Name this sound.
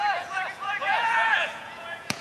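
football kick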